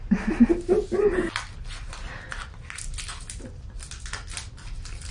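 A snack-bar wrapper crinkling and crackling as it is torn open by hand, with many quick sharp crackles from about two seconds in. A short vocal sound comes near the start.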